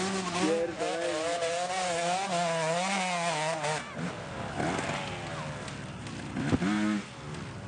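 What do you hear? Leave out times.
Dirt bike engines revving, the pitch rising and falling with the throttle.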